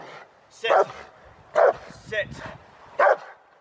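A Rottweiler barks in protection training. There are four loud, sharp barks spaced about a second apart, with a softer one between the third and the fourth.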